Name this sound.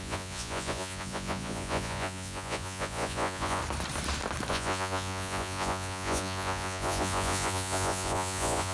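rain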